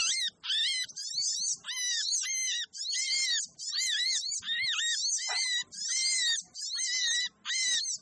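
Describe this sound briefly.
Sunbirds calling in a busy, agitated burst: rapid high chirps and chattering phrases follow one another almost without a break. This is a sunbird lure call, played to draw wild sunbirds in.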